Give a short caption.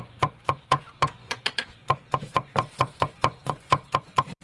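A steel cleaver chopping garlic cloves on a wooden chopping board.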